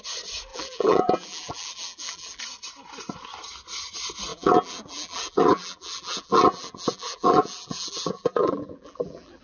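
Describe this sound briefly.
Metal pots being scrubbed by hand in basins of water: quick rubbing scrub strokes with knocks of metal on metal.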